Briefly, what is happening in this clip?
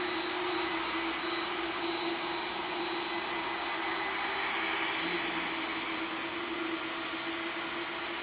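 Jet airliner engines running on the apron.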